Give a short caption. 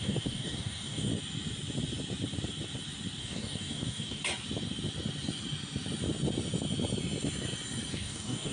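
Paint-spraying rig running on a pipeline coating job.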